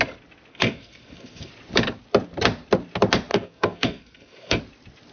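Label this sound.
hammer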